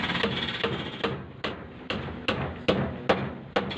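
A hammer striking repeatedly, about two to three blows a second, each blow with a short ring, as in nailing on a building site.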